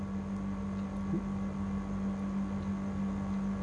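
A steady low hum with no change through the pause.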